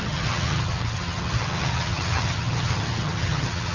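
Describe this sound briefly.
Bass boat's outboard motor running at low speed, a steady low drone with water wash and wind on the microphone.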